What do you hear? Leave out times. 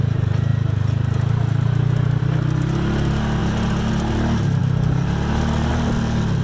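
A UTV's engine running steadily under way on a dirt track.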